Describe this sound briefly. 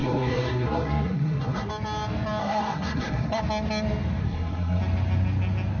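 Semi-truck air horns sounding in long, overlapping blasts at several pitches at once, over the steady low running of the passing trucks' diesel engines.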